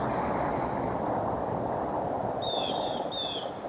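Outdoor background: a steady rushing noise that swells and then fades near the end, with a bird giving short, high, falling chirps in a quick pair late on.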